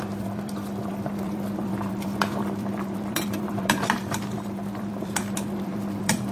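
Fish pepper soup simmering and bubbling in a metal pot, with a metal ladle clinking against the pot now and then, over a steady low hum.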